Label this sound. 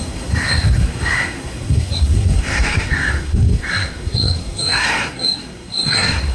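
crow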